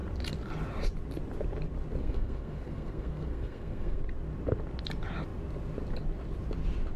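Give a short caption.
Close-miked eating of soft cream cake: wet chewing and mouth sounds, with scattered short clicks and a few brief louder smacks, over a steady low background hum.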